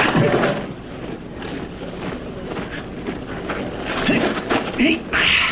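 Short bursts of men's voices, grunts and wordless exclamations from a hand-to-hand sparring bout, clustered near the start and again near the end, with quieter background between.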